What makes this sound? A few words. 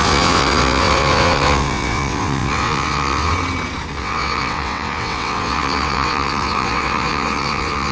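reverse alarm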